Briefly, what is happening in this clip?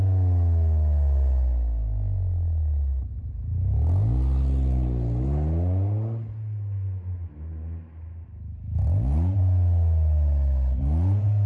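Toyota GR Yaris's turbocharged 1.6-litre three-cylinder engine revved repeatedly through an ARMS GT Titan T aftermarket titanium exhaust with the car standing still.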